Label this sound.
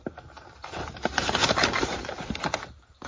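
paper bag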